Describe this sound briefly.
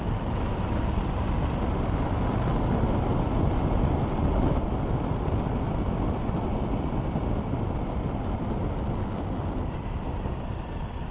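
Motorcycle on the move, heard from a camera mounted on the bike: steady wind rush over the microphone mixed with engine noise.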